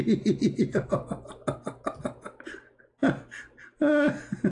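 A man's voice in a fast, even run of short syllables that fades away over the first two and a half seconds. After a short pause come a longer voiced sound and more quick syllables.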